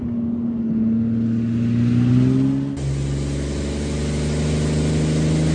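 Porsche Panamera's engine and exhaust pulling under acceleration, the note rising steadily for about three seconds. It then changes abruptly to a steady, even engine note.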